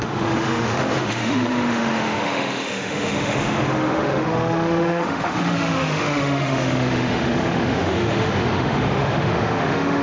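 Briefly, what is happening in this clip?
Rolex Series sports-prototype and GT race cars passing one after another at racing speed. Their engines rise and fall in pitch continuously as the cars accelerate and brake.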